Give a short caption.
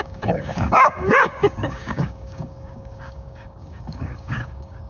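Dogs playing, yapping and barking: a quick run of short yaps.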